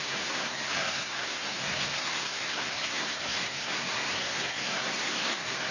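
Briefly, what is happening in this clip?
Hail and heavy rain pelting a concrete backyard: a steady, dense hiss of countless small impacts that keeps up without a break.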